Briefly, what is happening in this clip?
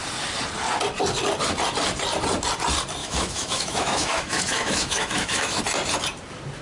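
Hand scraper scraping water-softened wallpaper and old cement residue off a wooden log wall in quick, irregular strokes, with brief pauses. At times a wet rag rubs over the wood.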